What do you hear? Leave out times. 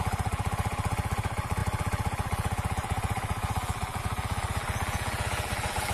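Yamaha MT-15 BS6's 155 cc single-cylinder engine running through its stock exhaust, idling steadily just after a cold start.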